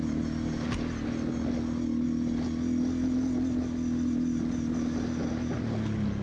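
Kawasaki KFX 700 quad's V-twin engine running at a steady pitch while riding, dipping briefly as the throttle eases near the end. A single sharp click about a second in.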